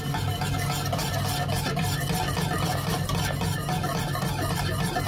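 Wire whisk stirring hot milk in a stainless steel saucepan while fine semolina is poured in, a steady swishing with fine ticks of the wires against the pan.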